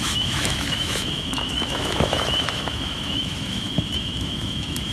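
A distant chorus of spring peepers: a steady high ringing made of many short rising peeps, over the patter of light drizzle with scattered small clicks.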